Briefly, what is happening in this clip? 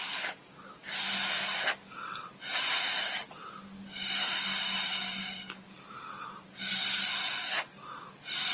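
Repeated puffs of breath blown through a plastic drinking straw onto wet acrylic paint.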